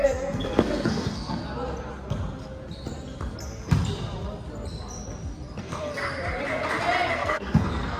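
Basketball game sounds on a hard court: a ball bouncing in repeated knocks, short high sneaker squeaks, and players and spectators shouting, with a louder burst of crowd noise about six seconds in.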